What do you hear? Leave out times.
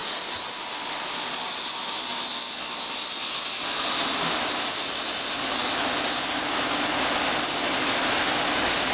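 1998 Intorex RM-115 automatic six-station woodturning copy lathe running, its cutters shaving wooden blanks.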